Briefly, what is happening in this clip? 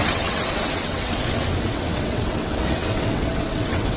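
Sonalika tractor engine running steadily while the hydraulic tipping trolley unloads sugarcane, the stalks sliding and rustling off the raised bed, with a few faint knocks.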